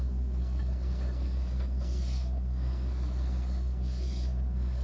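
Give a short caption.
Komatsu tracked excavator with a felling head, its diesel engine running steadily under load.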